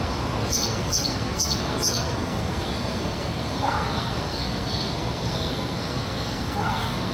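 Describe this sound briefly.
Birds calling.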